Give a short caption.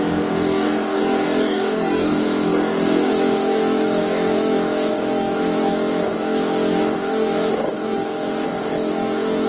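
Suzuki 5 hp outboard motor running steadily at cruising throttle, pushing a small inflatable boat.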